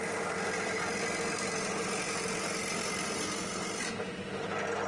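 Bench pillar drill running with a steady hum while its bit bores into a length of 4x2 softwood, with a couple of short knocks near the end.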